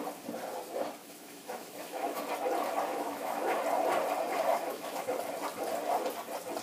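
Wooden spoon stirring thick choux paste in a saucepan, a faint scraping with light knocks against the pan, as the flour just added to the hot milk and butter is worked into a smooth dough. The stirring eases briefly about a second in.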